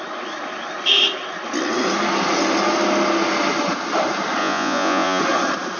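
Komatsu hydraulic excavator's diesel engine working while loading a dump truck, growing louder about one and a half seconds in as the engine takes on load. A brief high-pitched beep sounds about a second in.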